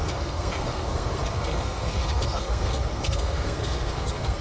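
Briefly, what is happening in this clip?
Outdoor ambience: a steady low rumble with many faint, irregular high clicks and chirps scattered throughout.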